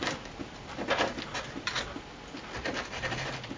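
Kitchen knife slicing through grilled chicken breast on a wooden chopping board: several short scrapes and taps as the blade cuts through and meets the board.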